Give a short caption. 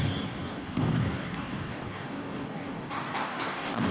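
Table tennis play in a large hall with a sprung wooden floor: three heavy thuds that ring on in the room, a few light clicks of the ball, and short high squeaks, typical of shoes on the wooden floor.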